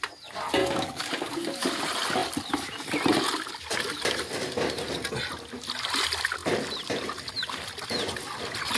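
Water sloshing and splashing in a metal cooking pot (sufuria) as it is rinsed and rubbed by hand with a sponge, with short bird chirps now and then.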